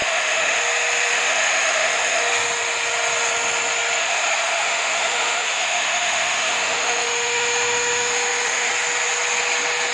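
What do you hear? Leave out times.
Electric drill running steadily in a drill stand, used as a sanding machine with a rolled-sandpaper drum in its chuck; a constant motor whine with the rasp of sandpaper against the edges of a wooden board.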